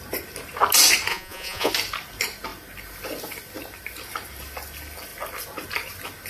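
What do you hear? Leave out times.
Close-up eating sounds of fufu with garden egg soup eaten by hand: chewing and wet mouth smacks, with scattered sharp clicks.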